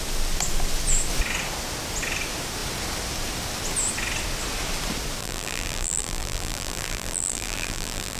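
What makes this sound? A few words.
bird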